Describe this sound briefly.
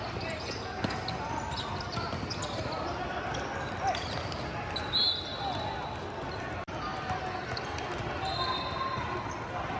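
A basketball being dribbled and bouncing on a hardwood gym floor, with players' voices carrying through a large, echoing hall.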